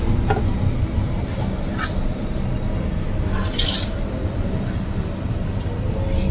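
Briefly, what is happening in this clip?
Cubed aubergine frying in hot sunflower oil in a pot.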